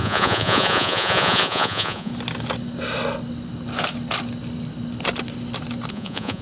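Aluminium foil crinkling under hands cutting a breaded, fried catfish fillet with a knife, densest in the first two seconds, then lighter crinkles and small clicks as the pieces are moved onto tortillas.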